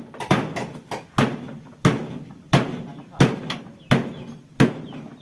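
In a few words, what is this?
metal strikes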